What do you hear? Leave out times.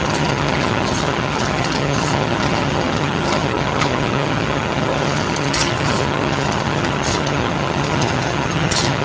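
Scissors snipping slits into a sheet of craft paper, short crisp cuts at irregular intervals, over a steady background hum.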